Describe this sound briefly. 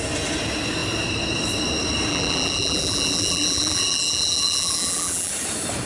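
CSX intermodal train's double-stack container well cars rolling past, a steady rumble of steel wheels on rail.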